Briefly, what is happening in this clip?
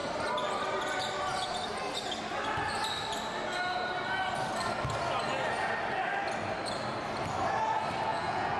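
Live sound of an indoor basketball game: many indistinct voices of spectators and players talking and calling out, with a basketball being dribbled, all echoing in a large gym.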